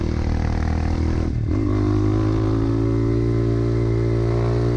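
Dirt bike engine running under way at a steady speed. The engine note dips briefly about one and a half seconds in, then holds a steady pitch.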